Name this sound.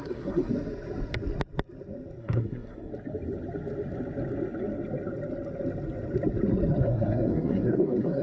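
scuba bubbles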